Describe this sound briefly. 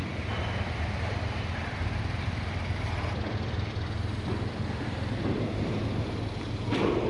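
Truck-mounted crane's engine running steadily, driving its hydraulics while a bundle of steel hollow sections is lowered on slings.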